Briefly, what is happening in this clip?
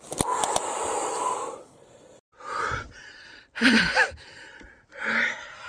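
A man's heavy, shaky breathing.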